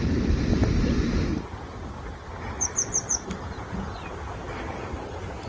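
Wind rumbling on the microphone, cutting off abruptly about one and a half seconds in. A small bird gives short runs of four or five quick, high chirps, once at the start, most clearly about three seconds in, and again at the very end.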